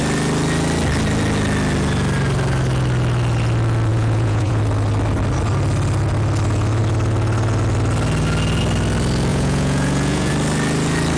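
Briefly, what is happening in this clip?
Stock car V8 engine heard from inside the cockpit at speed on the track, loud and continuous.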